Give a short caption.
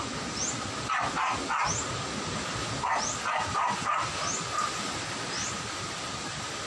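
Steady noise of strong storm wind and rain.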